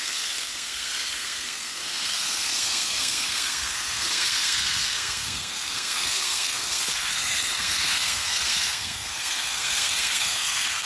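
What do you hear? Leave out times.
Escaping steam hissing from NSW AD60 class Beyer-Garratt locomotive 6029, a steady rush that swells and eases.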